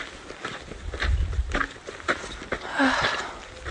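Footsteps of a hiker walking on a dirt trail strewn with small rocks, in a steady series of crunching steps. A short spoken "uh" comes about three seconds in.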